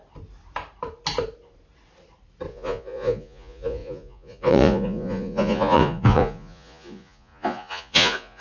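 Screwdriver clicks and the scraping knocks of a wooden base panel being worked loose and lifted out of a slate clock case. About four and a half seconds in, a sharp knock sets the coiled wire clock gong mounted on the panel ringing briefly.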